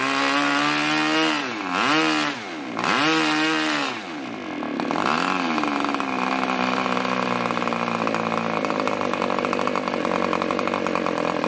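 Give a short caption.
OS Max FP40 two-stroke glow engine turning an 11x5 propeller.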